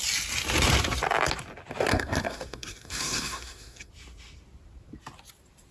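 Clear plastic film wrap crinkling and tearing as it is pulled off a plastic food tray, followed by two sharp plastic clicks about one and a half and two seconds in, then a few faint taps.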